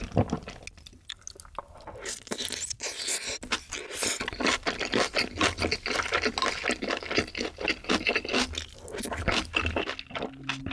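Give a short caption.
Close-miked eating of kimchi and soy-sauce egg rice: quick, dense crunching and wet chewing.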